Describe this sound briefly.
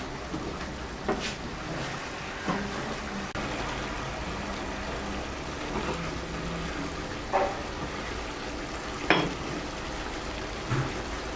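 Chicken pieces in broth bubbling in a frying pan on a gas burner.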